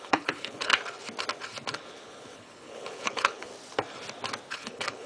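Hands working with lace and chicken wire while gluing a bow on: irregular light clicks, taps and rustles, with a sharper click at the very start.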